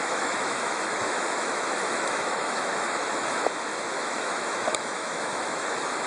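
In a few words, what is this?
river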